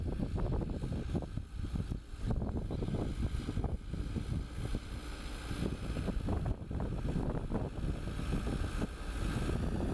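Ford 7610 tractor's four-cylinder diesel engine running steadily under load, pulling a three-furrow plough through the soil.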